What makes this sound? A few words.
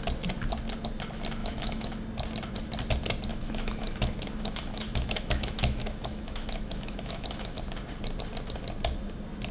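computer keyboard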